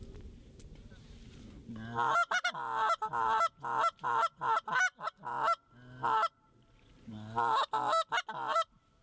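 Hand-blown goose call worked in a rapid, loud run of short honking notes, starting about two seconds in, pausing briefly, then a final burst, calling to incoming geese.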